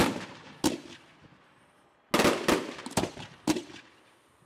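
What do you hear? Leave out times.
Aerial fireworks display.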